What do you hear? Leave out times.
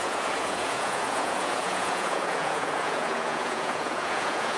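Steady loud rushing of wind and machinery on the deck of a ship under way, an even noise with no distinct events.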